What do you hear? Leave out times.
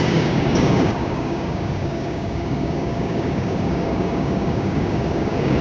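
Valve test bench running during valve clamping: a steady mechanical rumble and hiss.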